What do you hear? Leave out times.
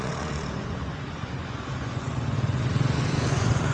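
Road vehicle engines passing through a bend, one after another.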